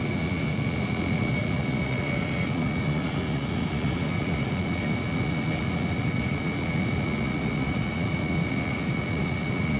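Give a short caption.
A Keshuai air fryer running mid-cycle at 170 °C: a steady fan whir with a thin, constant high whine.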